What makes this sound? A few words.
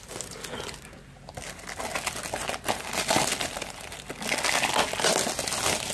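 plastic wrapping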